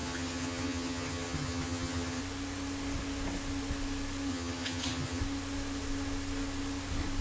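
Room tone dominated by a steady single-pitched hum, over a faint low rumble, with one faint click about four and a half seconds in.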